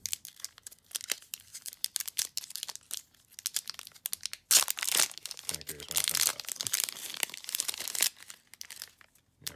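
Plastic wrapper of a Topps baseball card pack crinkling in the hands and being torn open at its crimped seam, with the loudest tear about halfway through and more crinkling of the opened wrapper after it.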